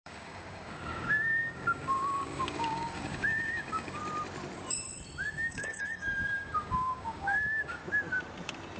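Someone whistling a tune: repeated phrases that swoop up to a held high note and then step down in pitch, several times over.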